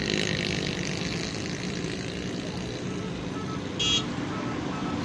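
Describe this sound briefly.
Road traffic.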